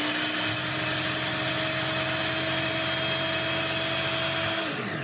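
Parkside PBSG 95 D5 drill bit sharpener's 95 W motor running unloaded with a steady whine and hum, shaking on the table. It is switched off near the end, and its pitch falls as the grinding wheel spins down.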